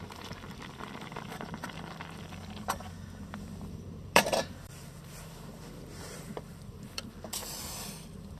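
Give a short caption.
Pasta simmering with a light sizzle in a Trangia aluminium mess tin on a camp stove, with scattered light metal clinks of cookware.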